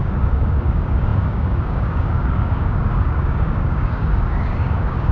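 Steady low outdoor background rumble with no distinct events, with two faint short rising chirps near the end.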